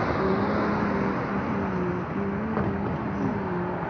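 Freight train passing close by: a steady rumble and rush of the cars on the rails, with a low hum that wavers slightly in pitch.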